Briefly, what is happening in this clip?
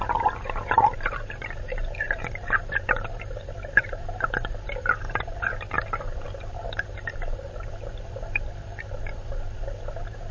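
Underwater sound in a koi fry tank: a steady low hum.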